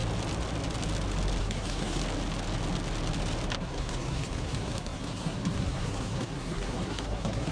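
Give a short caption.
Steady hiss of rain and wet tyres heard inside a moving car's cabin, over a low, even drone of engine and road noise.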